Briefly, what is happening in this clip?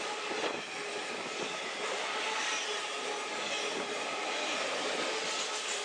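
Norfolk Southern intermodal freight cars (double-stack container cars and trailer-carrying flatcars) rolling past close by, with a steady rumble and clatter of steel wheels on rail.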